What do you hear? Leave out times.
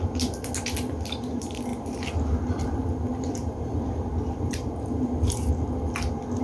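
Close-up eating sounds: cooked shrimp being peeled by hand and chewed, with many short clicks, cracks and wet mouth smacks. A steady low hum runs underneath.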